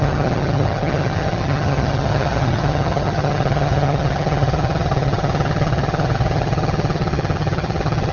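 BMW G310R's single-cylinder engine idling steadily through its exhaust just after a cold start, its auto choke still holding a fast idle while the engine warms. The exhaust note is throaty, an even rapid beat of firing pulses.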